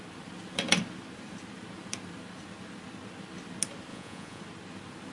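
A few light clicks and taps as hands handle small circuit boards on a wooden table, the loudest a short rattle of clicks about half a second in, then two single ticks, over a low steady hum.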